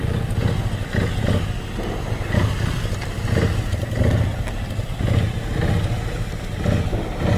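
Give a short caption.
Motorcycle engine at low speed, its note swelling and falling in many short, uneven pulses as the throttle is worked through slow cone weaving.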